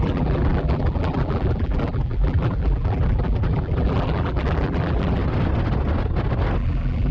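A motorcycle on the move: wind buffeting the microphone over a steady engine rumble. About six seconds in, the rush of wind drops off sharply, leaving mostly the lower engine and road rumble.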